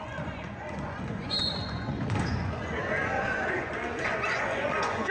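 Basketball dribbled and bouncing on a gym's hardwood floor amid the hubbub of a youth game, with a brief high squeak about one and a half seconds in. Near the end a spectator gives a loud shout.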